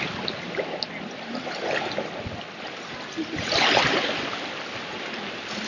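Small waves lapping softly on a sandy beach, with one louder wash of water about four seconds in.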